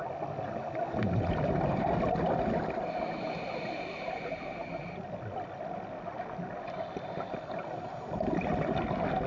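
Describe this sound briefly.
A scuba diver breathing through a regulator, heard underwater: a hissing inhale alternates with a bubbling rumble on each exhale, about six slow breaths.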